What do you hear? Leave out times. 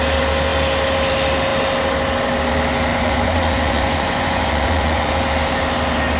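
Heavy crawler crane's diesel engine running steadily, with a constant pitched whine over a low rumble.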